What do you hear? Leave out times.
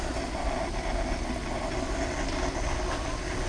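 A steady low rumble with a faint hum, broken by a few sharp clicks as someone walks with a handheld camera across a bare floor.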